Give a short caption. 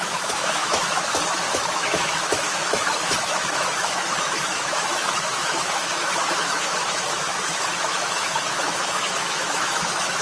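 Steady rushing of running water, like a forest stream.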